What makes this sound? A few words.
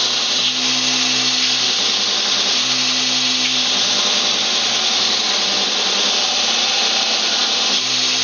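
belt grinder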